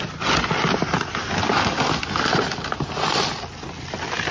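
Brown paper bags crinkling and rustling as hands dig into a bag of seed mix to scoop it out, with many small irregular crackles and clicks.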